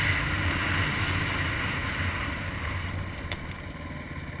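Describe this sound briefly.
Suzuki DR350 single-cylinder four-stroke engine running as the dirt bike climbs a hill, with wind noise on the microphone.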